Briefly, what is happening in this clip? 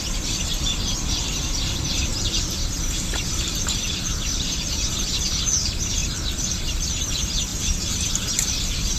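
Outdoor ambience: a steady low rumble under faint, high-pitched bird chirps.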